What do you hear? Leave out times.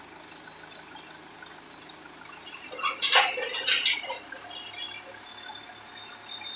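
Tilt-bed tow truck's winch and hydraulics being worked to let a car down the bed.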